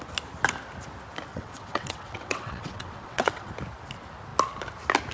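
Pickleball paddles striking a plastic ball, with the ball bouncing on the court: about a dozen sharp pocks at uneven intervals during play.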